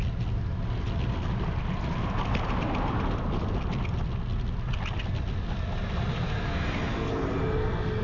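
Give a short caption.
Wind rumbling on the microphone and road noise while riding a bicycle.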